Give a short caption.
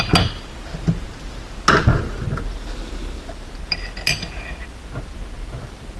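Handling noises on a workbench: scattered sharp knocks and metallic clinks from a metal helping-hands clamp stand and a small carbon quadcopter frame being taken off it, one clink with a short ring.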